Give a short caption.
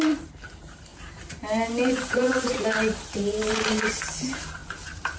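A young child talking and vocalising in short, high-pitched phrases, with scattered clicks and rustling as artificial Christmas tree parts are handled.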